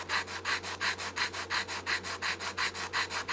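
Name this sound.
sandpaper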